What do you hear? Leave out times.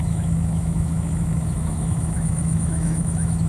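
Steady outdoor background: a high, pulsing insect trill over a constant low hum, with a few faint chirps now and then.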